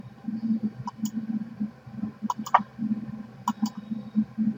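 Computer mouse clicks, about three quick pairs a second or so apart, over a faint low background hum.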